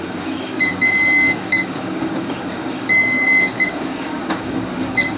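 Multimeter continuity buzzer beeping in short spurts about every two seconds, each a quick blip and a high steady tone of about half a second, as its probe touches parts on a phone motherboard. Each beep signals a near-zero-ohm path, here across the board's buck coils.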